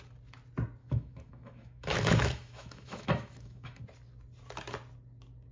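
Tarot cards being handled and shuffled: scattered soft card flicks and taps, with one longer, louder rustle of the deck about one and a half seconds in.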